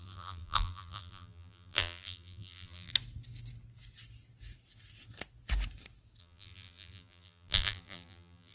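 Small scattered clicks and scrapes of hard plastic as a Ford key fob's snap-on battery cover is pressed back onto the fob. The cover is being fitted without its little tongue end placed first, so it is not seating properly.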